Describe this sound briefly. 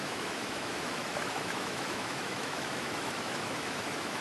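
Waterfall pouring into a pool: a steady, unbroken rush of falling and churning water.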